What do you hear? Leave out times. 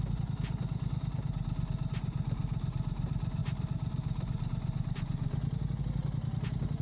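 Triumph Speed Twin's parallel-twin engine running steadily as the motorcycle rides over a stony, bumpy dirt track, with frequent knocks and clatter from the rough surface.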